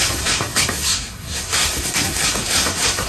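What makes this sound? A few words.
knife cutting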